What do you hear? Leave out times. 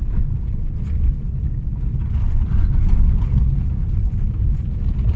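Car driving on an unpaved dirt road, heard from inside the cabin: a steady low rumble of tyres and engine, with scattered small knocks and rattles as it goes over the rough surface.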